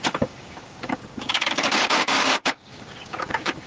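Cordless Milwaukee Fuel impact driver driving a screw into a wooden block: one burst of about a second and a half that stops abruptly as the screw seats. Light clicks and knocks of handling come before and after it.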